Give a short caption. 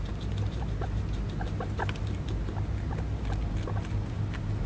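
Guinea pig chewing a piece of cucumber: a quick, irregular run of small crunches and clicks. A steady low hum runs underneath.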